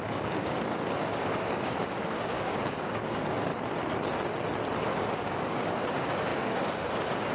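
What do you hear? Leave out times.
Steady in-flight noise of a Savannah STOL ultralight aircraft: engine and propeller drone mixed with wind rush on the microphone.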